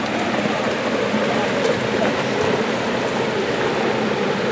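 Steady rushing and splashing of water pouring out of the base of a pumped aeration column into a trout raceway. The water is lifted and dropped through the column to put oxygen back into it.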